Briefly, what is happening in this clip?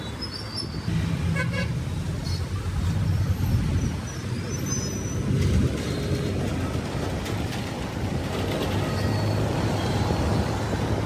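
Busy city road traffic: the steady rumble of truck, auto-rickshaw, car and motorcycle engines and tyres, with a few short horn toots.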